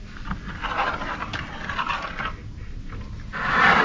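Scraping and scratching on a sheet of plywood as a long straightedge is worked across the board to mark a cut line, in two spells, the second shorter and louder near the end.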